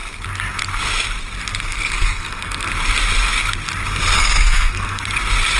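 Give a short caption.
Skis sliding and scraping on packed snow, a steady hiss with louder swells as the skier turns, and a low rumble of wind on the camera microphone.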